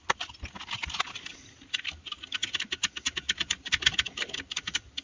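Acorn Electron keyboard's spacebar and keys being pressed repeatedly: faint, rapid clicking, sparse at first and then a quick run of presses from about halfway through, as the refitted spacebar is tried out.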